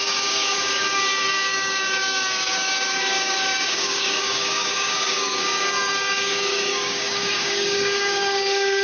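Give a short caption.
Handheld electric disc sander running against a boat's hull, a steady whine that wavers slightly as it is pressed and moved.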